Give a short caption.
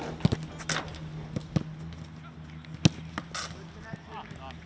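Footballs being struck hard in a shooting drill: about eight sharp, separate kicks and thuds scattered through, under a steady low hum.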